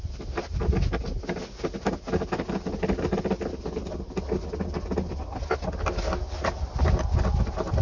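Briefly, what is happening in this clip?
Hand screwdriver working a screw out of an old oak workbench: dense, irregular scratchy clicking as the tool turns in the wood.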